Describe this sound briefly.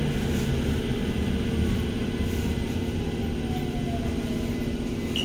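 Tokyo Metro Tozai Line electric train heard from inside the car, slowing down.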